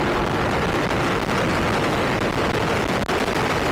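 Loud, constant wind noise buffeting a helmet-mounted SJCAM SJ8-series external microphone in its stock foam cover, from riding a motorcycle at speed with the visor open.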